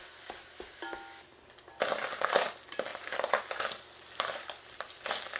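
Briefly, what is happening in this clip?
Wooden spatula stirring and scraping ground pork as it browns in a pot, in irregular strokes.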